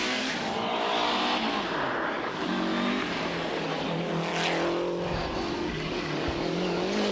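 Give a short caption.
Group A Lancia Delta rally cars' turbocharged 2.0-litre four-cylinder engines at full throttle on stage, the pitch climbing and dropping sharply with each gear change and lift, with a few sharp bursts of noise cutting through.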